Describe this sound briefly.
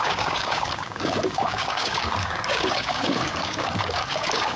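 Sea water splashing and trickling, in irregular small splashes, as a pink Indo-Pacific humpback dolphin surfaces and rolls close alongside the boat.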